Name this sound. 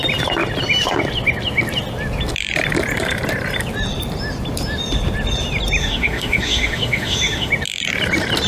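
birds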